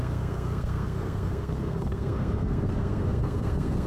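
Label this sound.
motorcycle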